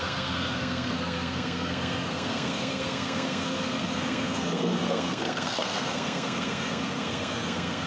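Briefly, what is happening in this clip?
Hyundai 220LC crawler excavator working: its diesel engine runs steadily, with a few sharp clanks of the bucket against stones.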